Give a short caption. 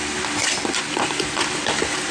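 Cardboard toy box being handled and opened: scattered clicks, taps and crinkles of card packaging, about eight of them, over a faint steady hum.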